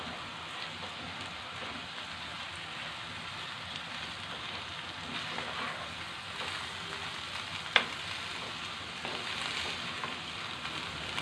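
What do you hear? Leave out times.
Grated carrots sizzling in butter and olive oil in a nonstick pan while drained rice is added and stirred in with a wooden spoon to toast it for pilaf.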